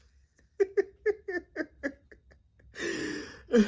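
A man laughing hard: a quick run of about six short "ha" bursts, then a longer, louder stretch of laughter and gasping. A low thump comes about three and a half seconds in.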